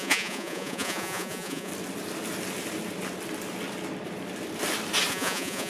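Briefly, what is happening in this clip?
Thin plastic wrapping crinkling and rustling as it is pulled off a corrugated cardboard cat scratching board.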